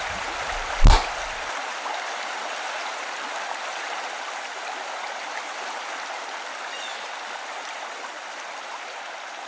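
Bighorn sheep rams clashing horns in a single head-butt: one loud, sharp crack about a second in. A steady rushing background noise runs under it and cuts off abruptly near the end.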